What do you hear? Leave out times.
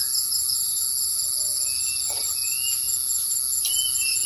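Dusk chorus of insects: several steady, high shrill drones, some of them pulsing rapidly.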